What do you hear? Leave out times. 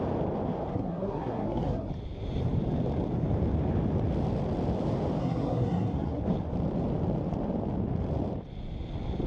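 Wind rushing over an action camera's microphone in flight under a tandem paraglider, loud and gusting, with a faint steady high tone above it. A few sharp clicks come near the three-quarter mark.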